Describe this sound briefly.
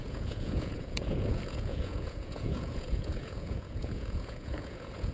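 Mountain bike descending a rough dirt and rock trail: tyres rumbling and crunching over the ground, with the bike rattling and knocking sharply over bumps.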